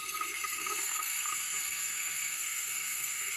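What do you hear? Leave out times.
Tap water running in a steady thin stream into a sink basin beside the drain, a continuous splashing hiss.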